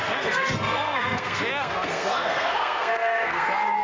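Thudding impacts of gloved punches and kicks landing during a close-range kickboxing exchange, heard under shouting voices.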